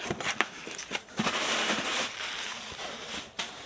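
Packaging being handled in a cardboard box. A few sharp clicks and taps are followed by a burst of crinkling and rustling about halfway through, as a wrapped item is pulled out.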